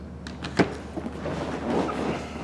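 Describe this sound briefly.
Handling noise at a repair bench.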